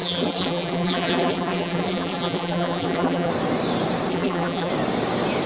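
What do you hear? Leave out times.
Birds chirping over a steady outdoor background.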